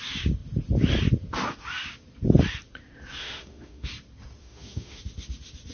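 A hand brushing across thick-pile velvet, realigning the crushed pile: several soft rubbing strokes in the first second and a half and one more about two and a half seconds in, then only faint rustling.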